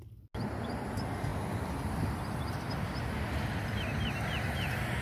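Steady outdoor rushing noise with a low rumble, starting abruptly under half a second in, and a small bird chirping a quick run of short notes from about three and a half seconds in.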